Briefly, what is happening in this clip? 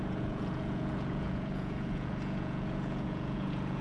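Small boat's outboard motor running steadily at an even speed, heard from on board.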